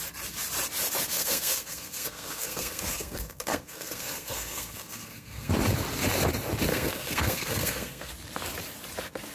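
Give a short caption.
Rubbing and scratching of an object handled close to the microphone.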